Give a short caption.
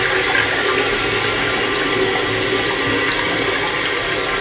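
American Standard Cadet toilet flushing. After a few quiet clicks.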